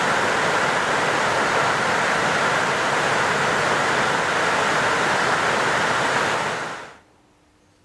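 A loud, steady hiss, even across low and high pitches, that cuts off about six and a half seconds in.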